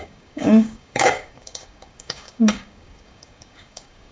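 Close handling noise in a kitchen: a few short muffled bumps in the first three seconds as a sleeve brushes past the microphone, with light clicks of a spoon and blender cup between them.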